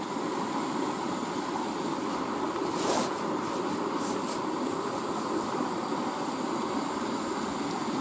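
Steady rush of a shallow, fast-flowing river running over rocks. About two and a half seconds in there is a brief rustle of clothing against the microphone.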